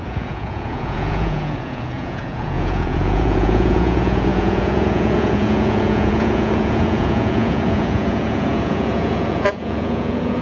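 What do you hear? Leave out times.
Diesel engines of concrete mixer trucks driving past one after another, with a low steady rumble.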